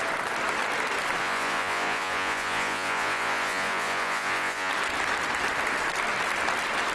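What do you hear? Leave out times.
Audience applauding: dense, even clapping that holds steady throughout.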